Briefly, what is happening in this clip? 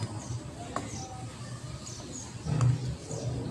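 Wooden spatula stirring chicken pieces in broth in a metal pot, with a few scattered knocks and scrapes against the pot. Small birds chirp repeatedly in the background, over a low hum.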